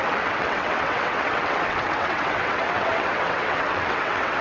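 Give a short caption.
Large theatre audience applauding steadily in an ovation.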